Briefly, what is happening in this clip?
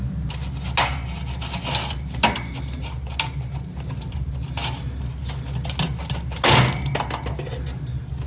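Irregular clicks, knocks and light metallic rattles of an electric insect killer's fluorescent tubes, plastic tube holders and wire-mesh grille being handled as a stuck tube is worked free.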